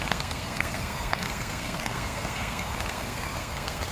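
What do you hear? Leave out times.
Steady rain falling on the lake and bank, a continuous hiss dotted with sharp ticks of individual drops, over a low fluttering rumble of wind on the microphone.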